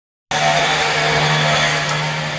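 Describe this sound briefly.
Street traffic.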